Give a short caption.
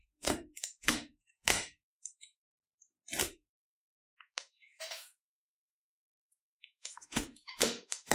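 Fingers poking, pressing and pulling at fluffy slime, with kinetic sand mixed in, making rapid, irregular sticky pops and crackles as trapped air pockets burst.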